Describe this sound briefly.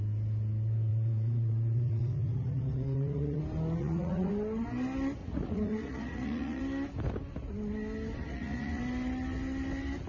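Mitsubishi Lancer Evolution IV's turbocharged 4G63 four-cylinder accelerating hard through the gears, heard from inside the cabin: the engine note climbs steeply, with gear changes breaking it off and restarting it several times.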